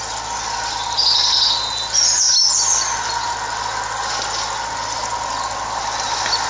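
Steady quiet background hiss, broken by two short high chirps from a small bird about one and a half and two and a half seconds in.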